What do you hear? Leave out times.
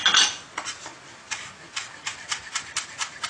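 Kitchen knife chopping chives on a cutting board.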